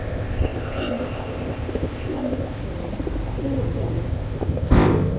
Zaloggou, Corfu, Greece - Leonida Vlachou Square - Πλατεία Λεωνίδα Βλάχου
A flock of pigeons. In the background cars from the nearby street.